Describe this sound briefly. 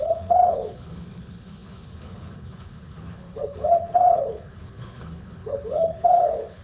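Spotted dove cooing.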